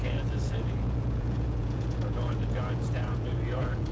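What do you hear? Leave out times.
Steady, loud drone of a semi-truck's diesel engine and tyres heard from inside the cab at highway speed, with intermittent indistinct voices over it.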